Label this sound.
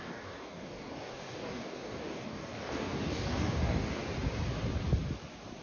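ocean waves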